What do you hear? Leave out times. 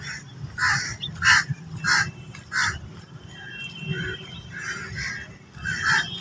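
Crows cawing.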